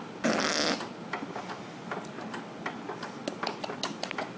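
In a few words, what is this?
baby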